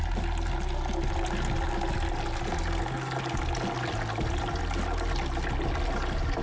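Blended tiger-nut horchata pouring in a steady stream into a metal mesh sieve, splashing and foaming as it strains into a pitcher.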